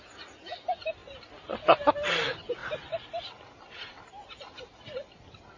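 A flock of small birds calling in short chirps as they scatter, with a brief louder cry about two seconds in.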